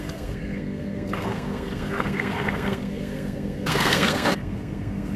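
Water poured from a metal jug into a large aluminium cooking pot of fried onions and oil, splashing and bubbling in several pours, the loudest about four seconds in.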